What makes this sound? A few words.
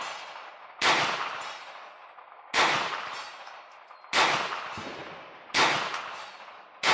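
gunshot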